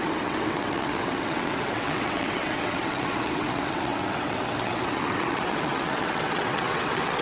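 Tractor-driven mobile rice mill running steadily while milling paddy: the Preet tractor's diesel engine under load, together with the mill's belts, fans and hulling machinery, makes one even, unbroken mechanical noise.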